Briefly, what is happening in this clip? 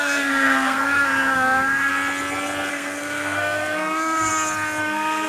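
Ridgid 13-inch benchtop thickness planer running: a steady motor whine.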